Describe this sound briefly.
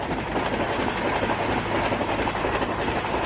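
Indian Railways electric locomotive approaching with a steady low hum.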